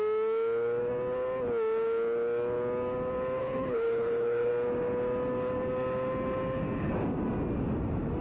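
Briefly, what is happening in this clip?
2007 Yamaha R6's inline-four engine at high revs, pitch climbing under acceleration and dropping sharply at each upshift.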